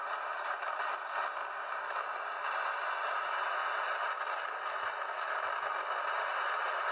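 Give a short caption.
Moonraker Minor 40-channel UK FM CB radio hissing steadily through its speaker with the squelch open, as it is stepped through empty channels with nothing being received.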